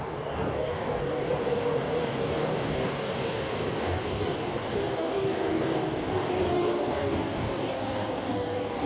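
A Chiba New Town Railway Series 9100 electric train pulling into an underground station: the rumble of the cars over the rails grows loud as it comes in, with a whine that falls slowly in pitch as the train brakes.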